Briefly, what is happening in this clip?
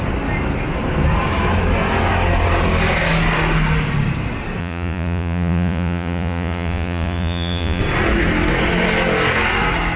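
Street traffic passing close by.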